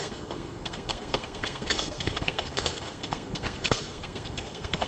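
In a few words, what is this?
clicking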